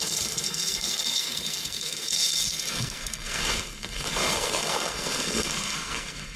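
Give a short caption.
Dry lentils poured from a plastic bag into a metal pot: a rushing rattle of grains on metal.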